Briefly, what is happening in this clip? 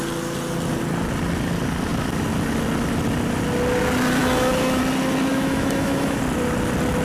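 Royal Enfield single-cylinder motorcycle engine running at cruising speed, heard with heavy wind rush on the microphone.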